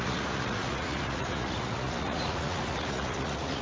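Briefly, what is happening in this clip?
City street traffic ambience played as a sound clip: a steady rumble of road noise that starts and stops abruptly.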